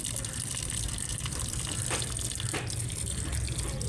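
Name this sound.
garden hose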